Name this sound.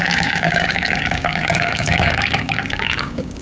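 pouring liquid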